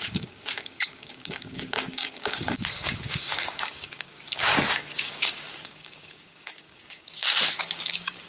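Knife blade cutting through thin, stiff birch bark, a run of small clicks and crunches, then the cut bark piece crackling as it is handled and bent, with louder crackles about four and seven seconds in.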